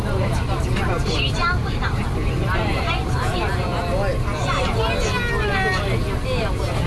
from Yishan Road Station to Xujiahui station, Messages broadcast station, walking in the Station, Binaural recording, Zoom H6+ Soundman OKM II